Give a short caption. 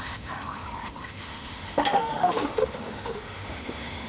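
Water splashing and trickling as a metal tray is rinsed by hand in a water channel.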